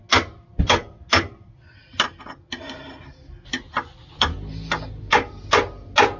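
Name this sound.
hammer tapping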